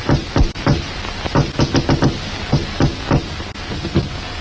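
Repeated knocking on a wooden door: sharp, uneven raps at about three a second, some falling in quick pairs.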